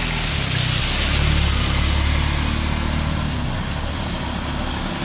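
A motor vehicle passing along a flooded road: a low engine hum that swells over the first two seconds and then eases off, over a steady hiss of tyres through standing water.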